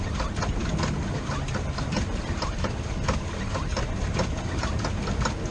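Swan pedal boat being pedalled: a steady low churning with irregular clicks and rattles from the pedal drive, a few a second.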